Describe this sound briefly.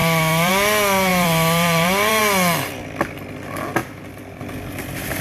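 Chainsaw cutting in tree work.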